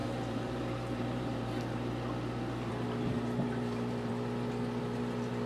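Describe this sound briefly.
Aquarium pump humming steadily over water bubbling from the air line in the tank.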